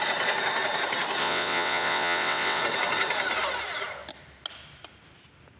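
Tsuzumi X25 electric airless paint sprayer running steadily, then switched off about three seconds in, its motor and pump winding down to a stop with a falling whine. A few light clicks follow.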